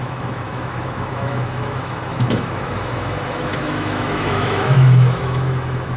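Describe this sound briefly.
Small clicks and taps of a thin metal pick, a screwdriver and the tablet's plastic and metal parts being handled on a silicone repair mat.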